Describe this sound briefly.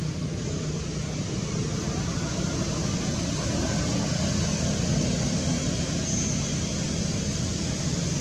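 Steady, loud, low drone of a running motor-vehicle engine, swelling a little in loudness at times.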